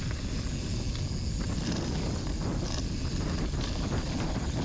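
Wind buffeting the camera microphone over the rumble and rattle of a mountain bike rolling fast along a dirt trail.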